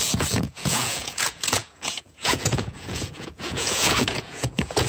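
Cardboard presentation box and paper packaging handled and opened right at the microphone: loud, irregular scraping and rustling in a run of short bursts.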